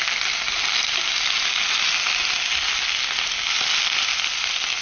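Stuffed green capsicums sizzling steadily as they shallow-fry in oil in a nonstick pan, with a few light clicks from a fork and spoon turning them.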